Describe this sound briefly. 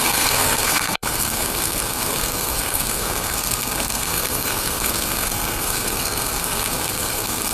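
Asparagus pieces sizzling in a stainless steel pan with a little water: a steady hiss with scattered small crackles and pops.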